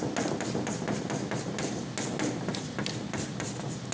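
Chalk writing on a chalkboard: an irregular run of sharp taps and short scratches, several a second, as letters are chalked onto the board.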